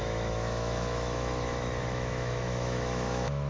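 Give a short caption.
Small 3.5-horsepower outboard motor on an inflatable dinghy running under way.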